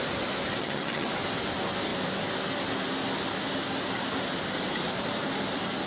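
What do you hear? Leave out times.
Steady rushing hiss of fast-flowing floodwater.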